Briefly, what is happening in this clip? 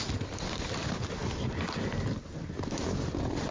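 Stored belongings being rummaged through and moved.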